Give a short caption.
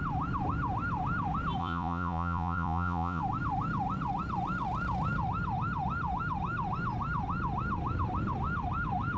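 Emergency siren in a fast yelp, sweeping quickly up and down over and over without a break, over the low rumble of motorcycle engines and jammed traffic.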